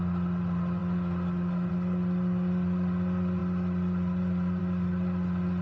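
MotoJet mini jet boat under way at a steady cruising speed. Its engine holds one unchanging drone, with the rush of the jet and the water beneath it.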